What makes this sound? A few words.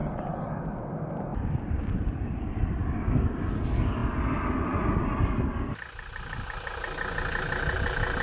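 diesel engine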